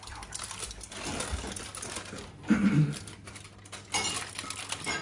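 Aluminium foil crinkling and rustling as hands pull it open and fold it back on a metal baking tray, in two spells. A short low sound about two and a half seconds in.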